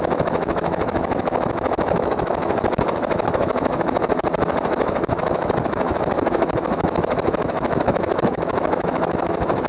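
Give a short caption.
Helicopter in steady low flight, heard from on board: an unbroken drone of rotor and engine with a steady low hum.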